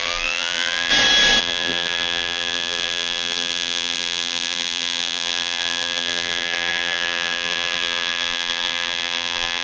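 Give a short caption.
Lupe Pure cordless vacuum cleaner running on maximum suction, used in handheld mode with its hose and a small tool to suck up rice from a wiry carpet.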